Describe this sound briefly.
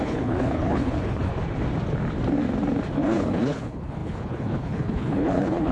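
A 2017 KTM 250 XC-W two-stroke single-cylinder enduro bike ridden hard on a trail, its engine revving up and down constantly.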